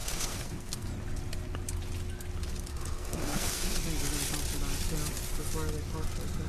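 Plastic trash bags rustling and debris crinkling and clicking as a hand digs through a dumpster, over the steady low hum of a nearby car engine. A faint voice is heard in the second half.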